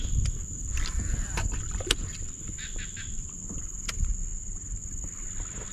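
A steady high-pitched insect drone, over a low rumble and a few scattered sharp clicks.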